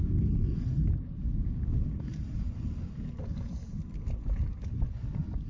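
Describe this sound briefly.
Cross-country mountain bike being ridden fast on dirt singletrack. Wind buffets the microphone and the tyres rumble, with scattered clicks and rattles from the bike over the ground.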